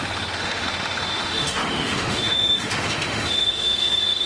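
Tractor engine running with busy street noise, and a thin steady high-pitched whine over it.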